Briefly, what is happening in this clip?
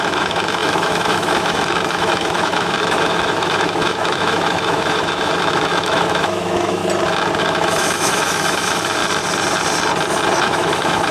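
Small metal lathe running steadily, its motor and spindle gearing giving a constant hum with a light rattle while a short rod is turned down in the collet chuck.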